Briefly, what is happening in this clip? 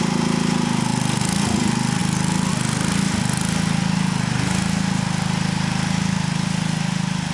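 Garden tractor engine running steadily under load as it pulls a plow through garden soil, with a few brief dips in engine speed and sharp knocks.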